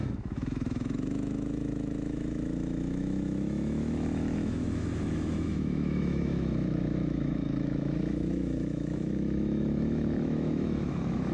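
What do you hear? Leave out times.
Snowbike's dirt-bike engine running under load up a snowy trail. Its pitch rises and falls again and again as the throttle is worked.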